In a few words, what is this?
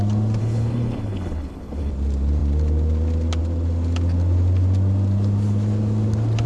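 car engine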